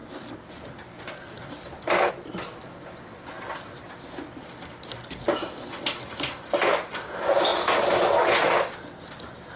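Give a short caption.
Nylon fish tape being pushed by hand into a conduit.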